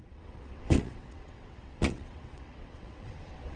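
Two heavy thumps about a second apart, the first the louder: footsteps up onto the back of a pickup truck.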